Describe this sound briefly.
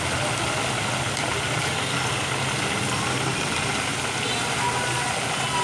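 Breaded chicken thighs deep-frying in a pot of hot oil: a steady bubbling sizzle over a low hum, with a few short clicks as wooden chopsticks turn the pieces.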